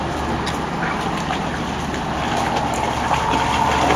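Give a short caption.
Flood irrigation water gushing and running steadily across the yard, with dogs splashing as they wade through it. A faint low hum runs underneath in parts.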